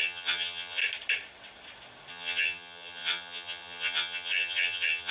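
A run of about a dozen soft, irregular clicks as letters are picked one by one on a TV's on-screen keyboard with a game controller, with a short pause about two seconds in.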